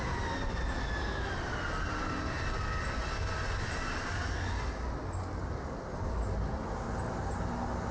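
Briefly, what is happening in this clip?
Wind rumbling on the microphone as a breeze blows through the coconut palms.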